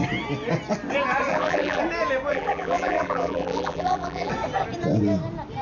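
Several people talking at once: overlapping chatter of a gathered group, with no single clear voice.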